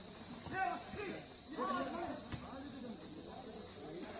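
Steady, loud, high-pitched drone of insects in the surrounding trees, with players shouting briefly about a second in and a sharp slap of a volleyball being hit near the end.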